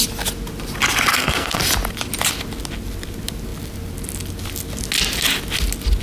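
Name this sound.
paper wrapper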